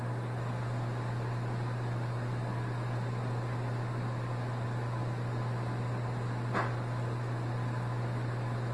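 A steady low machine hum with an even hiss, with one short click about six and a half seconds in.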